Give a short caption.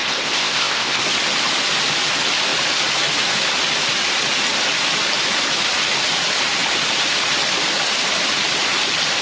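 Steady, loud rush of falling water, unchanging throughout.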